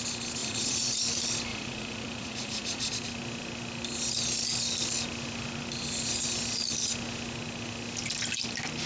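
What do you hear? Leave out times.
Steel knife edge drawn across a wet 2000-grit whetstone in edge-trailing strokes.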